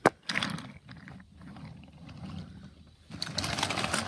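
Toy train cars rolling along wooden toy train track, with a sharp click just after the start. A rattling roll follows, then a quieter spell, and a louder stretch of rolling noise over a low hum in the last second or so.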